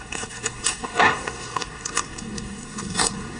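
Masking tape and a thin metal solder stencil being handled and pressed down on the bench: a few brief, sharp rustles and clicks, the loudest about a second in.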